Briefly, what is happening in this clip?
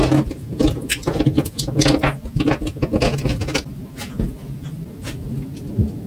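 Hands fitting a hot glue gun's plastic trigger and internal parts back into its housing: irregular light clicks, taps and scrapes of plastic parts and handling, some sharper clicks standing out.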